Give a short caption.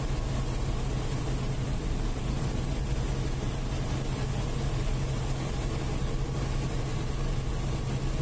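BharatBenz 1623 bus's 230 hp diesel engine running steadily at cruising speed, heard from inside the cab with road and tyre noise.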